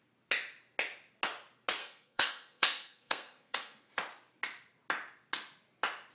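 Hands clapping in a steady beat, about two claps a second, each clap sharp with a short echo. The clapping starts about half a second in.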